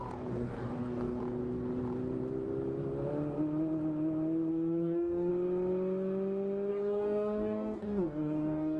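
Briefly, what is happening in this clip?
Toyota Echo's 1.5-litre four-cylinder engine heard from inside the cabin while lapping a racetrack, over tyre and road noise.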